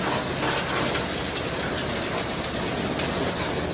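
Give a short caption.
Tub-type tree root and stump grinder running, a steady machine hum under a dense, continuous clatter of roots being ground into wood chips.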